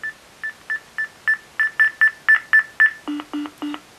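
Contour Surface Sound Compact Bluetooth speakerphone beeping at each press of its volume-up button: about four short high beeps a second, growing louder as the volume rises. Near the end come three lower tones, the signal that the volume has reached its limit.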